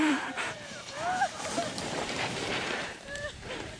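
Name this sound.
voices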